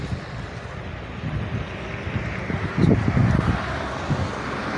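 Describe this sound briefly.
Wind buffeting the phone's microphone over a steady rush of outdoor traffic noise.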